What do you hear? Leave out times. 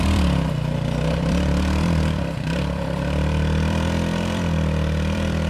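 Off-road go-kart's small engine running and revving up and down as it drives a dirt trail, its pitch rising and falling. It grows fainter as the kart moves off.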